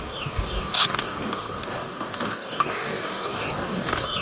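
Bush ambience: a bird calling again and again with short falling whistles, a sharp knock about a second in, and scattered small clicks over a faint steady high hum.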